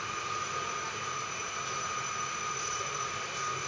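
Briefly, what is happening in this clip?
Modern low-floor electric tram moving slowly past close by: a low rumble with a steady high electrical whine from its traction equipment.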